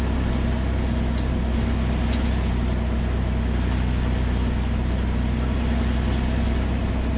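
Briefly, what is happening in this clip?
Dump truck's diesel engine running steadily while driving, heard from inside the cab.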